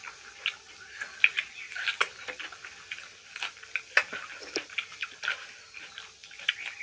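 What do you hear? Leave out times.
Close chewing and lip-smacking of two people eating rice and curry by hand, an irregular run of wet smacks and clicks with a few sharper ones standing out.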